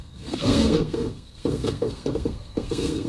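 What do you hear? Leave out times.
A pelmet being worked loose and pulled off the wall.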